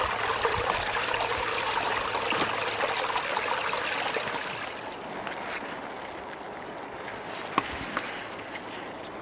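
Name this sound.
stream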